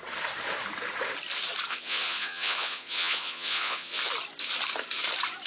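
Muddy stream water being scooped and flung out with plastic bowls: a quick, irregular run of splashes and sloshes, several a second.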